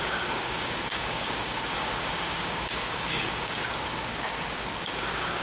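Small plastic model-kit engine parts clicking as they are handled and pressed together. There is one sharp click about half a second in, a louder one about two and a half seconds in, then several fainter ticks, all over near silence.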